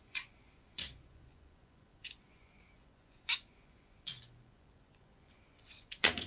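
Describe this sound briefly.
Plastic discs, spacers and metal contacts of a dismantled rotary isolator switch clicking and clinking as they are handled and fitted onto the switch shaft: about eight sharp clicks spaced through.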